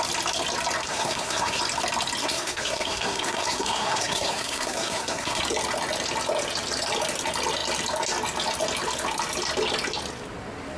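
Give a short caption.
Water running from a wall tap into a laundry tub and splashing over something being rinsed by gloved hands.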